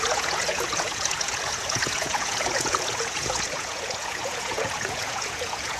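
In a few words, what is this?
creek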